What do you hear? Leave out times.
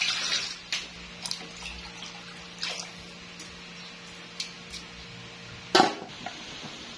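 Close-up eating of crispy fried pork dinakdakan: irregular crunching bites and chewing.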